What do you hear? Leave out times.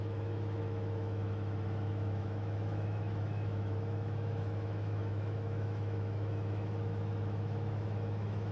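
Zetor tractor's diesel engine running steadily while driving, heard from inside the cab.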